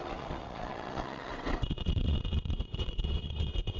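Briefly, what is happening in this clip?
Motorcycle riding at highway speed: wind rushing and buffeting over an action-camera microphone, over road and engine noise.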